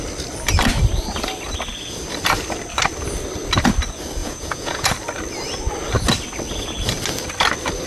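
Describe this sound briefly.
Clamshell post-hole digger (boca-de-lobo) being jabbed into packed soil, digging a deep post hole.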